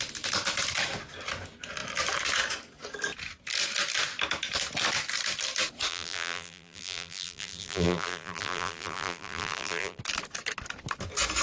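Tree supports snapping and crackling as they are broken off a black 3D-printed plastic part by hand. The clicks come in quick runs, with short pauses between.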